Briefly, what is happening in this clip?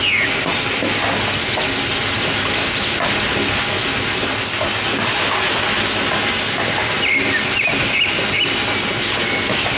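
Hand and spoon mixing raw chicken pieces in a wet spice and soy-sauce marinade in a plastic bowl: soft squelching with scattered light clicks of the spoon.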